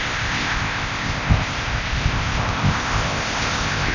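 Riverside Geyser erupting: a steady rushing hiss of water and steam jetting from its cone, with a low rumble underneath.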